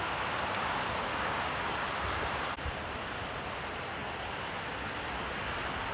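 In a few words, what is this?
ambient noise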